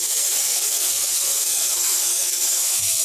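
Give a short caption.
Vacuum cleaner sucking the air out of a vacuum storage bag of clothes through its hose, a loud steady hiss.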